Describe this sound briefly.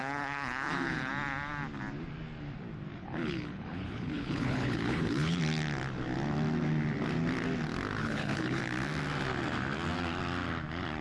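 Motocross motorcycle engines racing, revving up and down over and over as the bikes ride the track and pass by.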